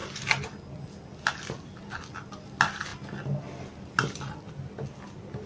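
A hand squeezing and rubbing chopped onion, chillies and spices in a bowl to soften it for peyaju batter: short, irregular soft clicks about once a second, over a steady low hum.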